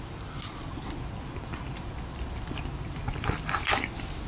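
A man quietly chewing a mouthful of cheese-and-pepperoni oven fries. A few short clicks come about half a second in and again near the end, the loudest just before the end, as his fork picks at the food tray.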